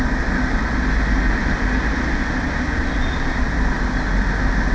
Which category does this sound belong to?
Soundscapes > Nature